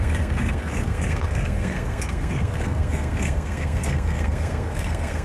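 Bin-lifting mechanism of a homemade RC garbage truck: a low steady motor hum with faint, irregular clicking from its gears and linkage.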